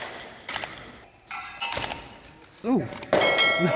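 Steel training longswords clashing in sparring, with a few sharp metallic clangs in the first half, then a bell-like ding ringing on near the end.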